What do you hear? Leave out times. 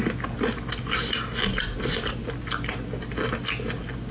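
Close-up eating sounds of whole prawns: shells cracked and peeled by hand, with bites, crunching and wet chewing coming in scattered clusters of clicks and crackles.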